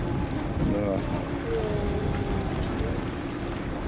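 Wind rumbling on the microphone, with a brief indistinct voice about a second in and a drawn-out voice-like tone just after.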